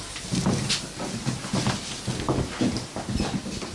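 Footsteps of several people walking in a narrow corridor: irregular knocks of shoes on the floor, several a second.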